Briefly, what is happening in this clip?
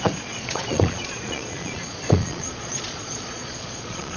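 Water sloshing and splashing as a person wades through shallow water among mangrove roots.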